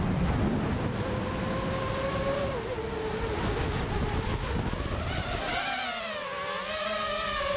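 Drone motors and propellers whining, heard from the drone's own camera; the pitch dips and rises again in the second half as the throttle changes. Wind buffets the microphone for the first half.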